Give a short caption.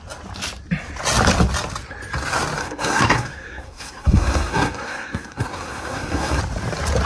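Zucchini being tipped out of a fabric bag onto a concrete floor: irregular knocks and several heavier thuds as they drop and roll, with rustling of the bag.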